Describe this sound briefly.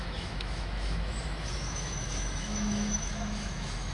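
Steady city traffic rumble.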